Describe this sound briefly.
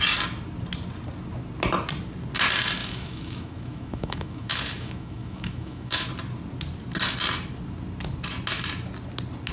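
Small plastic LEGO pieces clicking as they are pulled apart and clattering as they are set down on a wooden surface: irregular, scattered clicks, a few of them sharper with a brief ring.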